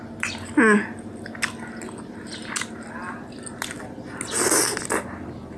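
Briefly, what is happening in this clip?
Close-up mouth sounds of someone chewing pempek fish cake dipped in cuko sauce, with scattered sharp clicks and smacks.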